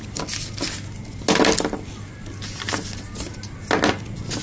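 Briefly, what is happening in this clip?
A printed paper or plastic game mat and its plastic wrapping being unfolded and handled, crinkling and rustling, with a few sharp knocks against the table.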